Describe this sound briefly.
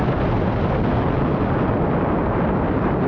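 Wind rumbling on the microphone over the steady road noise of a vehicle driving along a paved road.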